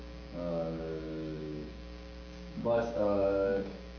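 Steady electrical mains hum from the sound system, with a man's drawn-out hesitant 'uhh' about half a second in and a short burst of voice near the end.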